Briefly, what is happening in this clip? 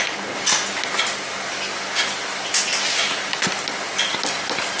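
Irregular light taps and clicks of a pet dove pecking at a hard counter top, with a few sharper taps among them.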